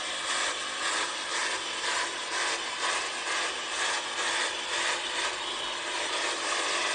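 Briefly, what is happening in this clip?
Long-reach pole hedge trimmer running and cutting through dense conifer foliage, its cutting noise swelling and fading in a steady rhythm with each sweep of the blade.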